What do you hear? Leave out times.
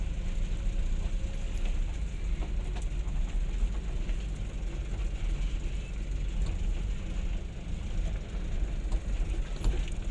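Truck engine running at idle, a steady low rumble.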